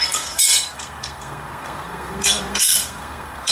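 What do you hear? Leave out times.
Steel lawn mower blade and a wrench clanking and clinking as they are handled, a series of sharp metallic knocks with a brief ring.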